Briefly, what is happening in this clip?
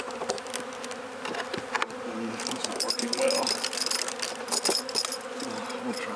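Honey bees buzzing around an open hive, a steady hum.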